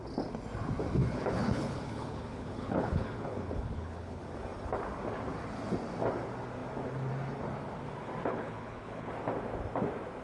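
Fireworks display bursting: irregular bangs, about one every second or two, over a steady background rumble and crackle.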